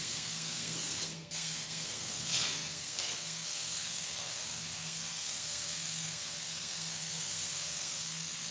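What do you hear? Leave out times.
A compressed-air spray gun with a siphon cup hisses in bursts as the trigger is pulled and released, spraying a sealer coat onto a wooden tabletop.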